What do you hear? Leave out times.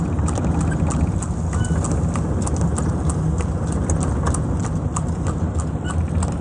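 Horse pulling a cart, its hooves clip-clopping in a long, continuous run of sharp strikes over a steady low rumble.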